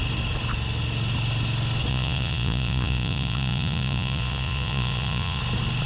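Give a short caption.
Motorcycle engine running steadily at an unchanging pitch while riding, with a continuous hum and road noise under it.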